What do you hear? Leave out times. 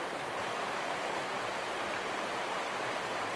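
Steady rushing of flowing water, even and without pauses.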